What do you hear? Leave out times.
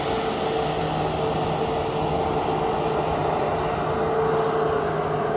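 Boeing 737 MAX 8's CFM LEAP-1B turbofan engines running at taxi thrust: a steady jet whine and hum.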